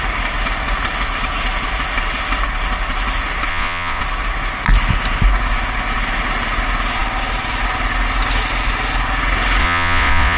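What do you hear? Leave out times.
Dual-sport motorcycle engine running steadily while riding a dirt road, over a low rumble. A few sharp knocks cut through.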